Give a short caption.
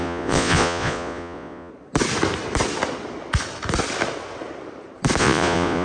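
Consumer aerial fireworks going off: many sharp bangs of shells bursting in quick succession, with crackling between them, in volleys that break off abruptly a few times.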